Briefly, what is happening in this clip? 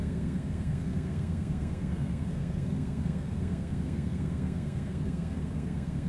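Steady low rumbling drone of an air conditioner running, unchanging in pitch and level.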